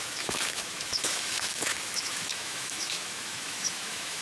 Harter Fell, Penrith, UK - Walking up Harter Fell
England, United Kingdom